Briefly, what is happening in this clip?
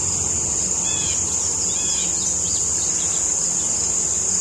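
A steady high-pitched insect drone.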